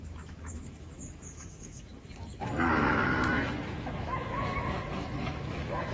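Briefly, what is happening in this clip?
Water buffaloes grazing, faintly.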